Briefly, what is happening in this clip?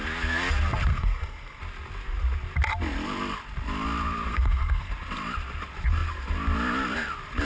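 2004 Kawasaki KX250 250cc single-cylinder two-stroke dirt bike engine revving up and down again and again while being ridden, heard through a helmet-mounted camera. Heavy wind rumble on the microphone and scattered knocks from the bike hitting bumps are mixed in.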